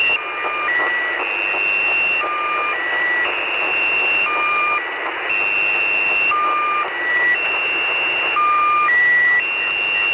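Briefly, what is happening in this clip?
Shortwave radio reception of the Russian military station The Squeaky Wheel sending its squeaky channel-marker tones over steady receiver hiss.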